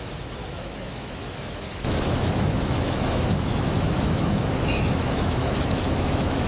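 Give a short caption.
Heavy rain pouring steadily.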